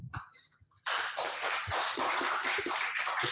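Audience applause, starting about half a second in and lasting about three seconds before it fades out.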